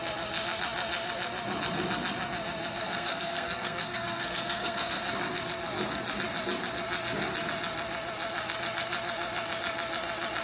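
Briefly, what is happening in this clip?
Electric welding arc on steel, crackling and hissing steadily as a continuous weld is run while the positioner turns the piece, over a steady whine.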